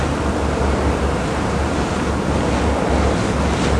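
Steady low rumbling noise with a hiss above it, unbroken and without strokes or tones.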